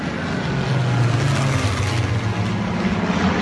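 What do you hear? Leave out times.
Propeller-driven fighter planes flying over.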